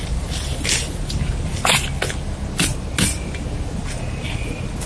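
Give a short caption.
Dry leaves, twigs and pine litter crackling and snapping in scattered short crunches as hands work the forest floor.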